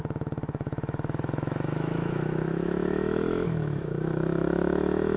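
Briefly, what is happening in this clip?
Yamaha Y15ZR's 150 cc single-cylinder four-stroke engine running through a YYPANG aftermarket exhaust. It first chugs along at low revs.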